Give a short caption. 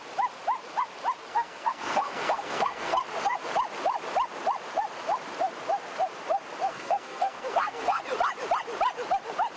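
Rushing water of a rocky mountain stream's rapids.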